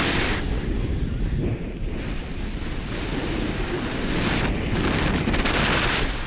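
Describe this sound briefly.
Wind rushing over the microphone of a camera on a tandem paraglider in flight, a loud steady rumble that rises in three stronger gusts.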